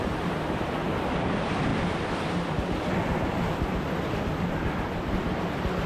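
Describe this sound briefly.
Whitewater rapids rushing over rocks.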